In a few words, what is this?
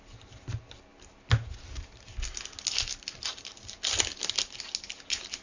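card pack wrapper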